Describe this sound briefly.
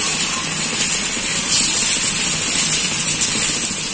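Dosa batter sizzling in a steady hiss on a hot, oiled iron tawa as it is spread out in circles with a steel spoon.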